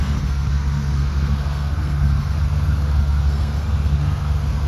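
Tour boat's engine running steadily under way, a low, even hum with a light hiss of water and air over it.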